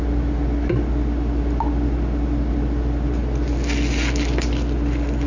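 Small kitchen sounds from mixing a soy-sauce sauce in a ceramic bowl with a wooden spoon: a sharp click about half a second in, a lighter one soon after, and a brief wet swish of liquid about three and a half seconds in. A steady low hum runs underneath.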